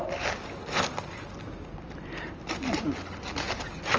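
Large kitchen knife slicing a green cabbage into thin strips on a plastic cutting board: a few faint, irregular cuts, with a small cluster of them near the end.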